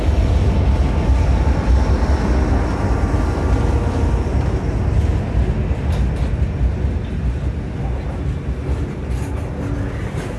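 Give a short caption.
Several Norfolk Southern diesel-electric locomotives running elephant style, the Savannah & Atlanta heritage unit among them, passing close by, with a heavy engine rumble.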